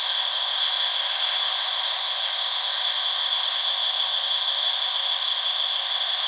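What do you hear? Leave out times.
Lathe motor running steadily with a high whine while its sanding disc attachment spins.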